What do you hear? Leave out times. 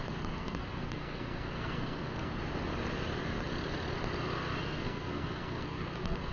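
Motorcycle riding through city traffic.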